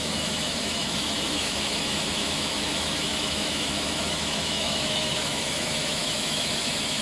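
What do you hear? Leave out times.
Industrial machinery of a plastics extrusion line running: a steady drone of electric motors, drives and cooling fans.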